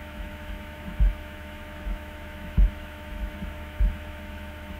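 Steady low electrical hum of a microphone and computer recording setup, with five soft, dull low thumps spaced roughly a second apart.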